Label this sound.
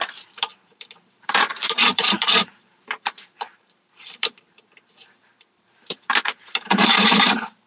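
file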